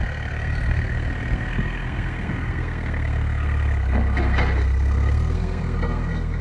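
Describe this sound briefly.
A heavy vehicle's engine running steadily and changing pace, with a reversing alarm beeping in two stretches and a few sharp knocks, during loading of an apple truck.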